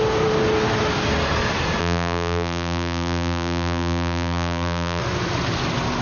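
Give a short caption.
Off-road 4x4 rig engines revving and labouring on a trail climb, the engine pitch rising and falling again and again.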